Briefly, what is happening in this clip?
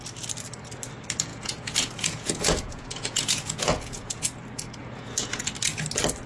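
UpLULA magazine loader working 9mm cartridges into a 15-round Glock magazine.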